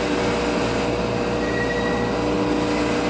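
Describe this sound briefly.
Aquarium equipment humming steadily with an even hiss, the sound of air pumps and filters running, with a constant low tone under it. Faint thin tones come and go above the hum.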